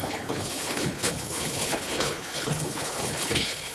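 A motorcycle being wheeled off a trailer: a steady crunching, rattling noise with a few sharp knocks.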